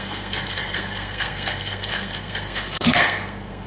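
Stainless steel cocktail shaker being shaken, its contents rattling rapidly inside, then a single sharp clank about three seconds in.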